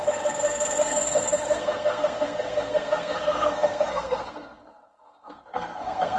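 Bridgeport milling machine's end mill cutting an acetal bar square: a steady whine with cutting noise. It fades out about four seconds in, then comes back briefly near the end.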